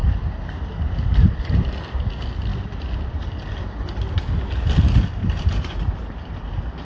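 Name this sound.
wind noise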